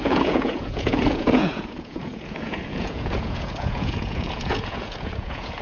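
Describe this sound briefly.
Mountain bike ridden fast down a rough jump line: a rushing, rattling noise of tyres on dirt and rock with scattered sharp knocks from the bike.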